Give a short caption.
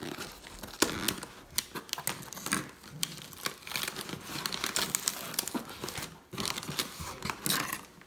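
Duct tape and plastic being pulled and torn off a cardboard shipping box: irregular crinkling and crackling with short ripping stretches and many small clicks.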